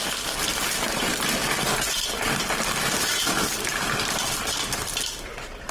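Frozen mixed vegetables (carrots, peas, corn, green beans) poured into a pot of stew, making a dense rattle of many small hard pieces landing. It stops about five seconds in.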